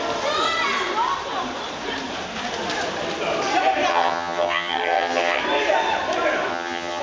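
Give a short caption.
Indistinct shouting and calling from many young voices, water polo players and poolside spectators, in an indoor swimming pool hall.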